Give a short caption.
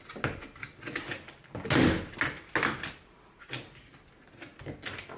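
Plastic box-fan housing and parts knocking and clattering as they are handled and taken apart.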